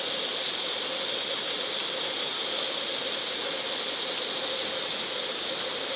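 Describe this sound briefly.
Steady underwater hiss with a low hum and a high whine held at one pitch, as picked up by a submerged GoPro in its waterproof housing.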